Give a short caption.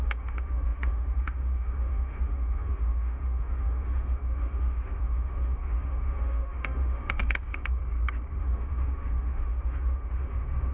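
Mountain bike ride heard through a GoPro action camera: a steady loud low rumble of wind and rolling tyres, with scattered sharp clicks and knocks from the bike rattling over rough ground.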